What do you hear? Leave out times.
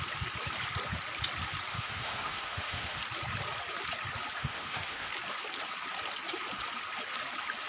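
A person eating fresh fruit by hand, with small clicks and mouth sounds of biting and chewing over a steady, rushing outdoor hiss that carries two constant high tones.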